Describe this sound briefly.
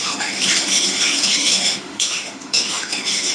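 Metal spoon stirring sugar into warm milk and water in a plastic bowl to dissolve it: a steady scraping swirl, with a few sharper knocks of the spoon against the bowl.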